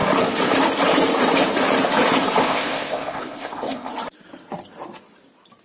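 Water sloshing and splashing inside a front-loading washing machine drum as it tumbles water-filled rubber gloves. It cuts off suddenly about four seconds in, leaving only faint knocks and handling noises.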